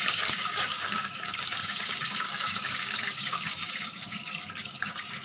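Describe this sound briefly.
Chicken pieces sizzling in hot oil in a frying pan.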